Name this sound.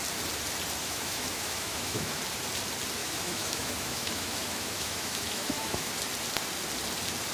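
rain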